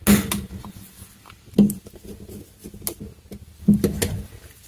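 Small plastic flashlight charging case being handled and pressed back together: a handful of separate sharp clicks and knocks, the loudest just after the start, with others spread through the rest.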